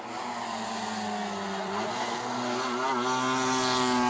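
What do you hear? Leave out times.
Rally car engine at full throttle.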